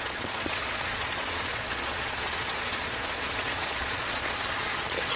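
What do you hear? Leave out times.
Stir-fry vegetables sizzling steadily in oil in a hot frying pan, with a few faint clicks.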